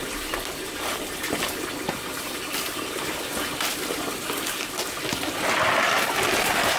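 Milled grain rushing and rustling as it is poured and handled in a plastic tray, in two swells near the end, after a few light knocks.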